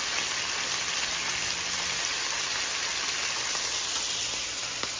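Cauliflower in onion gravy sizzling gently in a nonstick frying pan, a steady even hiss. A single sharp click comes near the end.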